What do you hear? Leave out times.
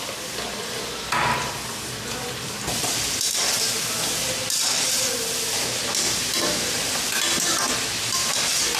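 Small pieces of maida dough deep-frying in hot oil in a metal kadai, with a steady sizzle. Throughout, a wire-mesh spider skimmer stirs them and makes repeated short scrapes and clinks against the pan.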